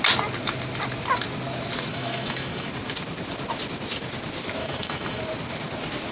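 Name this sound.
insect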